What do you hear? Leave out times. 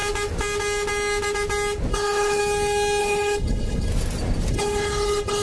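A vehicle horn honking in a series of blasts on one steady pitch.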